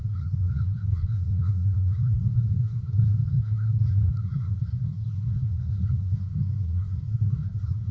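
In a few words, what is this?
birds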